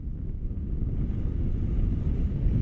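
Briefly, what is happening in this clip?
Rushing air buffeting the camera microphone in flight under a tandem paraglider: a loud, low rumble.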